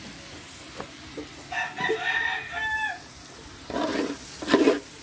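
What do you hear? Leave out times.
Glutinous rice and chicken sautéing with garlic, onion and ginger in an aluminium pot, a faint steady sizzle.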